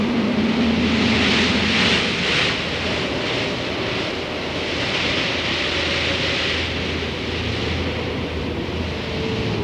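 Desert wind gusting, with blown sand, as a rushing hiss that swells and eases several times.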